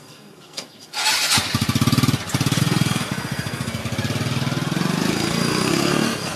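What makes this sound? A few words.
engine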